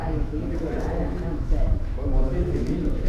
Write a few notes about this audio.
gardens sonority, wooden floor, steps, murmur